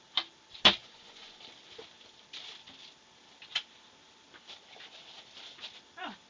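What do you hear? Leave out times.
A few sharp knocks and clicks of things being handled and set down on a worktable.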